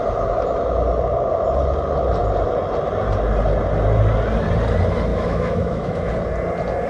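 Radio-controlled model dump truck driving past, its motor and drivetrain running steadily, a little louder about halfway through.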